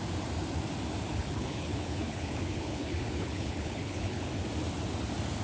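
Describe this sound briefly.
White-water rapids of a small forest river rushing steadily.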